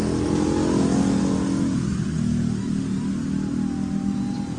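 A motor vehicle's engine running, a low steady hum that slowly gets quieter.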